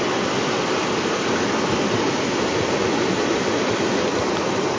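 Steady rush of flowing water, one even noise that neither rises nor falls.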